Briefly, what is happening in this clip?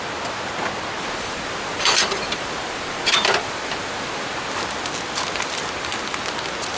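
Metallic clanks and clatters of a folding steel firebox stove being unpacked and its panels fitted together.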